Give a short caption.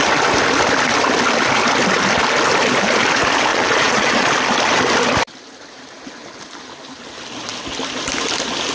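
Frog pieces deep-frying in hot oil in a wok.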